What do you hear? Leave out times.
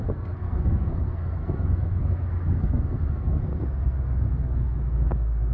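Porsche Panamera 4S engine and exhaust as the car rolls slowly ahead.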